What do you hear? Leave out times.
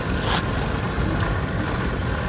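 Steady low outdoor rumble of background noise, with a few faint scattered clicks.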